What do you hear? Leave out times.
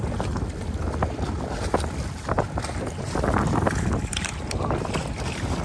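Wind buffeting the microphone in a steady low rumble, with scattered small clicks and knocks.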